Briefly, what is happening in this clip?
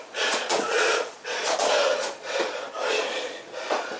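A man breathing hard in quick, forceful breaths from the exertion of split lunges.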